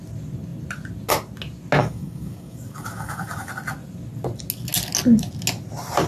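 Makeup items being handled close to the microphone: two sharp clicks, the first the loudest, then a brief scratchy brushing about two and a half seconds in, then a quick string of lighter clicks and taps.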